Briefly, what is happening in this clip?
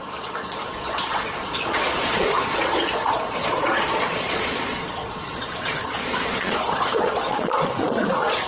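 Water trickling and splashing in a hot spring bath, with scattered small splashes and drips.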